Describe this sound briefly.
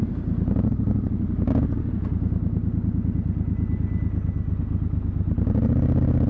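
Triumph Scrambler 1200 XC's 1200 cc parallel-twin engine heard from the rider's seat.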